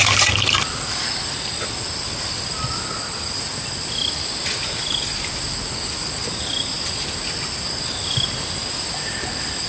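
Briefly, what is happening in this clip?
Water trickling and dripping into a brick-and-mortar tank, with irregular splashes.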